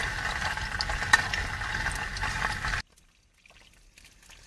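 Paneer cubes sizzling and crackling in hot oil in a steel kadai on a portable gas stove, stirred with a metal ladle, with one sharp tick about a second in. The sizzle cuts off suddenly about three seconds in, leaving only faint sounds.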